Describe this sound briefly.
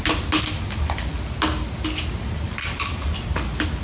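Plastic handling noise from a strap wrench being fitted and worked around the plastic housing of a MiniDos 10 dosing pump: a few sharp, scattered clicks and knocks, about five in all, over a low steady hum.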